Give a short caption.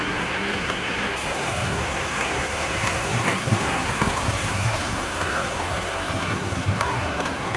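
HO scale model trains running on the track: a steady rushing hiss of wheels and motors.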